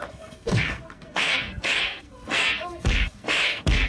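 A rapid series of about seven loud whip-like lashes, roughly two a second, starting about a second in: blows being dealt in a beating.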